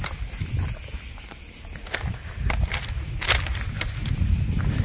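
Outdoor ambience on a hot hillside: a steady high drone of insects chirring, wind rumbling on the microphone, and a few light footsteps.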